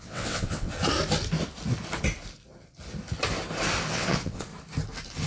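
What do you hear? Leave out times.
Cardboard box of a heavy cast-iron Dutch oven being wrestled open: irregular scraping and rustling of the cardboard flaps, with scattered dull knocks.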